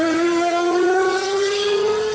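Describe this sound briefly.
Race car engine accelerating hard out of a hairpin, its revs climbing steadily.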